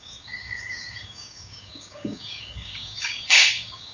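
Marker pen writing on a whiteboard: faint high squeaks and scratches, then two short sharp noises near the end, the first about three and a half seconds in being the loudest.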